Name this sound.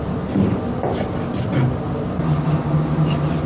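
knife chopping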